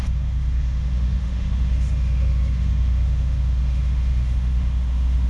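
Large diesel engines idling with a deep, steady rumble. A few faint, short high beeps sound now and then.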